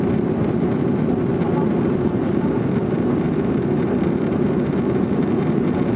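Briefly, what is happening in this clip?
Jet airliner cabin noise during the climb after takeoff: a steady, dense low rumble of engines and airflow heard from inside the passenger cabin, holding an even level throughout.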